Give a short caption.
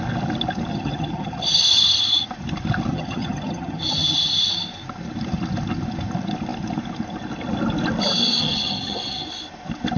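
Scuba diver breathing through a regulator underwater.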